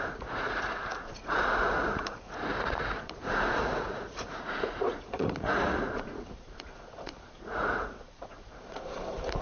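A rider's heavy breathing, in breaths about a second apart, after a hard struggle with the motorcycle on rough ground. Scattered light clicks, and one sharp knock about halfway through.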